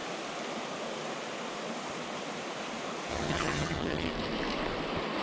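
Steady rush of flowing river water, with a brief low rumble and a couple of thumps on the microphone about three seconds in.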